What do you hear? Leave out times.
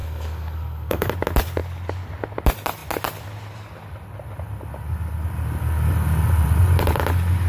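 Aerial fireworks in a finale barrage: shells bursting in rapid, sharp bangs with stretches of crackling.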